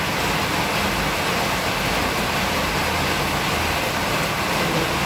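Steady hiss of heavy rain.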